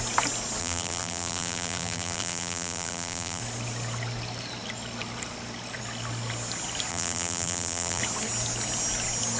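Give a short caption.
Shallow, low brook trickling faintly over a stony, gravelly bed: a soft, steady wash of running water.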